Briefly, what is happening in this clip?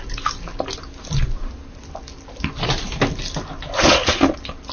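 Close-miked wet eating sounds of raw ice gobies: dense squelching, smacking chewing and slurping.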